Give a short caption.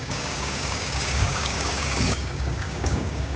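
Hot water pouring and dripping off a wire-mesh strainer basket of monkfish pieces as it is lifted from a steaming stockpot, in two spells of heavy pouring.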